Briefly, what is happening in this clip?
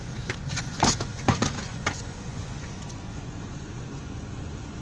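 A Toyota Noah's foot-operated parking brake being worked.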